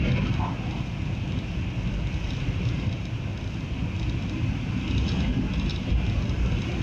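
Steady low rumble and hiss of a high-speed train running at speed, heard from inside the passenger car, with a single short thump about six seconds in.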